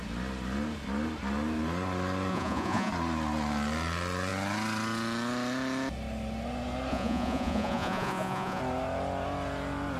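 Off-road race vehicle engines revving. One note swings up and down repeatedly, then climbs steeply before breaking off suddenly about six seconds in. A steadier engine note follows and drops in pitch near the end.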